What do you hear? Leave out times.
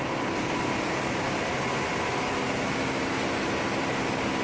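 Comexi F+ ten-colour flexographic printing press running with the printed film web moving through it: a loud, steady machine noise with a low hum and a few steady whining tones, one of which swells and fades now and then.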